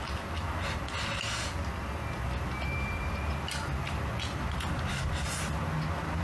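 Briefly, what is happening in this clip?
Eating at a bowl: chopsticks clicking against the ceramic bowl and chewing, in scattered sharp clicks over a steady low hum.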